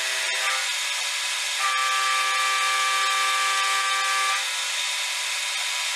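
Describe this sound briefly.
Metal lathe running, with its cutting tool turning a spinning metal workpiece held in the chuck: a steady machining noise.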